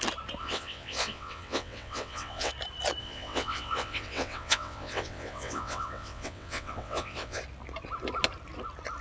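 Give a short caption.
A person chewing close to the microphone, with many short crisp crunches, while eating braised pork leg with fresh raw vegetables.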